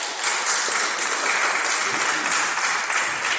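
Congregation applauding: many hands clapping in a dense, steady patter that fades out near the end.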